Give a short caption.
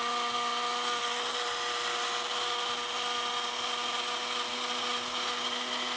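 Countertop blender motor running steadily, puréeing watermelon and tomato chunks into a smooth liquid.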